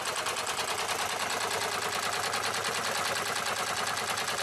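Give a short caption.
Gas-fired Wilesco D32 model steam engine running on live steam: a steady, fast, even mechanical clatter.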